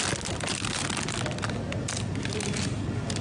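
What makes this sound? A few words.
plastic bag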